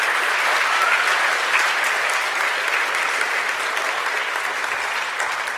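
A large audience applauding steadily.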